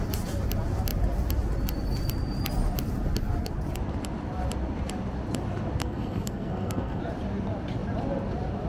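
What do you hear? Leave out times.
Street ambience: a steady low hum of traffic under faint, distant voices.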